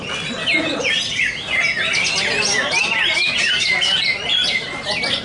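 Green leafbird (cucak ijo) singing a rapid, varied stream of chirps and whistles, busier from about two seconds in.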